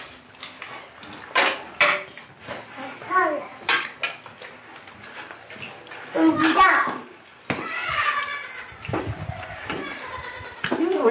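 A few light clinks of a spoon against a dish during a meal, the sharpest about one and a half seconds in, amid quiet talk and a child's voice.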